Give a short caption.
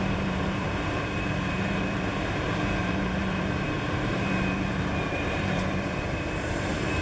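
Large Liebherr R974 crawler excavator's diesel engine and hydraulics working hard as it digs and loads a haul truck, with a low, regularly pulsing hum under a steady whine.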